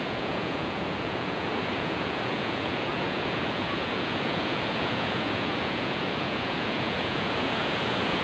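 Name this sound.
waterfall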